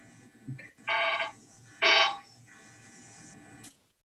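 Two short, faint ringing tones about a second apart, like a phone or device ringing in the background.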